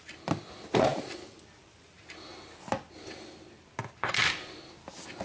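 A plastic salt box being handled and opened: a string of sharp plastic clicks and knocks, the two loudest about a second in and just before four and a half seconds in.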